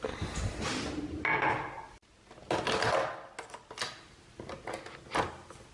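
A ceramic mug and cups clinking and knocking on a kitchen counter as a mug is picked up and set under a coffee machine: scraping at first, then a series of separate sharp clacks.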